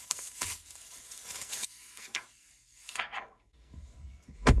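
Clear plastic protective film crinkling and rustling as it is pulled off a new car's steering wheel, then a single loud low thump near the end.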